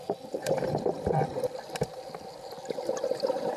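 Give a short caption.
Scuba diver's regulator breathing heard underwater: exhaled bubbles gurgling in three long bursts, with a hiss of inhaling, over a steady hum.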